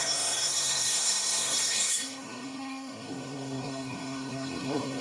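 Carbatec CTJ-381X 15-inch thickness planer with a helical cutterhead planing a merbau board: a loud, dense cutting whine that cuts off sharply about two seconds in as the board clears the knives. After that the planer keeps running unloaded with a steady hum.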